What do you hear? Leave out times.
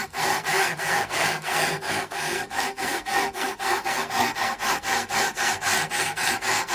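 #320 sandpaper on a long StewMac leveling beam rubbing back and forth across a guitar's metal frets in quick, even, repeated strokes: the frets are being leveled after a refret.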